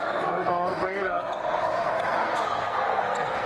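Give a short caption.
A basketball being dribbled and bouncing on a hardwood gym floor during a game, in the echo of a large hall.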